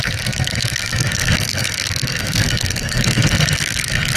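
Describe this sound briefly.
Motorcycle at highway speed on a wet road: steady wind rushing over the camera's microphone, mixed with tyre hiss and spray from the wet surface and a low engine drone underneath.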